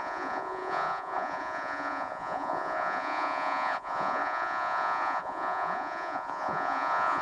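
Huina 580 RC excavator's electric motors whining as the boom, arm and bucket move through gravel, the pitch rising and falling over and over as the sticks are worked.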